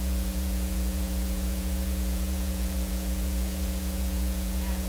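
Steady electrical mains hum with a low hiss from the sound system, unchanging throughout, with no other sound.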